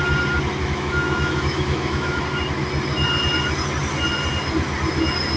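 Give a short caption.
Hamm tandem vibratory road roller running.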